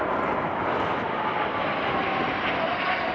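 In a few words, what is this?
jet aircraft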